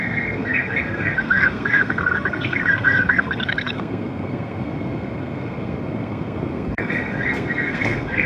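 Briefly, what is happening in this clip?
A group of European bee-eaters calling.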